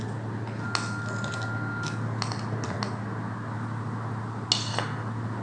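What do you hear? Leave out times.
Metal teaspoon clinking against a ceramic plate as it scoops nzu clay: a few light clicks.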